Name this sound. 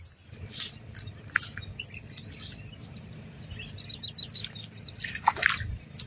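birds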